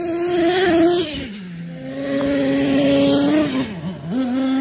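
Small glow-fuel nitro two-stroke engine of a 1/8-scale Hot Bodies Lightning GT radio-controlled monster truck revving hard under throttle. The pitch climbs for about a second and a half, falls off sharply around one and a half seconds in, then is held high again with a brief dip about four seconds in.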